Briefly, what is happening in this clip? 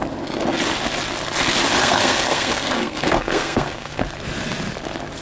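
Sponges soaked in soapy cleaning solution being squeezed by hand, each squeeze a swell of wet crackling and squelching.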